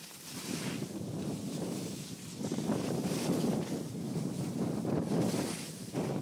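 Wind buffeting the microphone of a skier moving downhill, with skis scraping over the snow; quieter at first and louder from about two and a half seconds in as speed picks up.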